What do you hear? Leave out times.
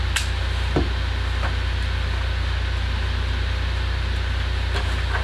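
Steady low hum under scattered sharp clicks and knocks of parts being handled at a repair bench.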